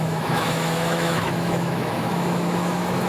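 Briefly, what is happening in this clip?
A 2007 VW GTI's turbocharged 2.0-litre four-cylinder engine, heard from inside the cabin while driving. The engine note holds steady and steps to a new pitch a few times, over a constant rush of tyre and road noise.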